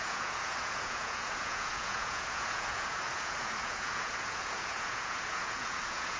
Śródmieście Północne, Warszawa, Pologne - Fontanna Park Swietokrzyski
Fontanna Park Swietokrzyski w Palac Kultury i Nauki, Warszawa
Warsaw, Poland, 20 August 2013, ~11:00